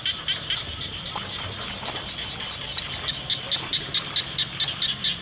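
Frogs calling in a rapid, even series of short high chirps, about five a second, louder past the middle, over a faint steady high tone.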